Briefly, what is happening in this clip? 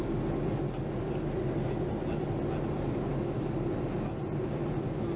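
Steady cabin noise inside a Boeing 787-9 Dreamliner airliner in flight: an even, unbroken drone of engines and rushing air, low and full.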